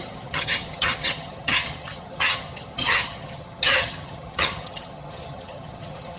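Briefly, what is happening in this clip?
Metal tongs clinking and scraping against a stainless steel frying pan as noodles in sauce are tossed, in two clusters of sharp clinks with a quieter stretch between. A steady low hum runs underneath.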